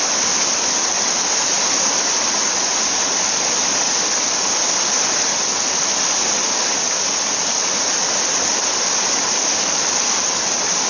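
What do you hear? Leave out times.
Steady rush of water pouring over a small weir into a stream pool: an even, unbroken splashing noise that stays at one level throughout.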